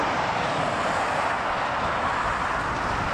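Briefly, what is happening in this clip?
Boeing 777 jet engines.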